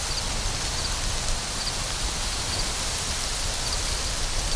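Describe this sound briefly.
Insect chorus: a steady high-pitched ringing drone in two pitches, slowly swelling.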